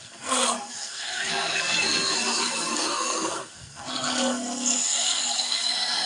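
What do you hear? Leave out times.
Skew chisel taking a planing cut on a thin wooden spindle spinning on a wood lathe.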